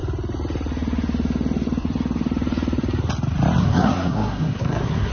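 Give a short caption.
Dirt bike engines revving and running across a string of short clips, the pitch rising and falling with the throttle, with abrupt changes where the clips cut. People's voices are heard under the engines.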